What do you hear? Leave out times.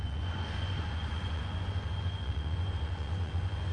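CSX diesel freight locomotives approaching and passing close at the head of a freight train, with a steady deep rumble throughout.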